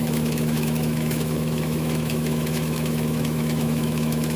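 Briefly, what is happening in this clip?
Fertilizer dispenser's drive mechanism running with a steady machine hum.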